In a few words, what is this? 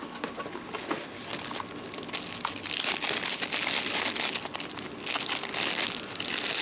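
plastic packaging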